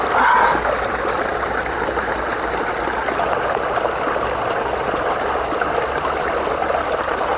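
Steady flow of a small stream with water sloshing in a green plastic gold pan as it is swirled and dipped to wash out the gravel, with a brief louder splash about half a second in.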